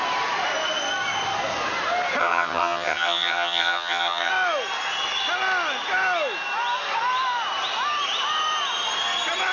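Spectators yelling short repeated calls of encouragement to swimmers mid-race, many voices overlapping several times a second, over a steady wash of crowd and pool noise.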